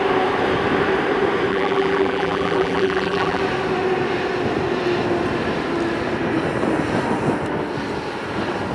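Jet airliner engines running, a steady rushing noise with a humming tone that fades out about halfway through while the whole sound slowly gets quieter.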